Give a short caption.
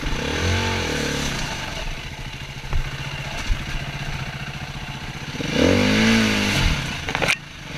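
Enduro dirt bike engine revving up and down in repeated throttle bursts.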